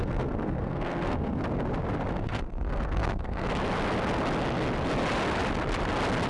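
Loud wind rushing and buffeting over the microphone of a moving vehicle, with the vehicle's running and road noise underneath.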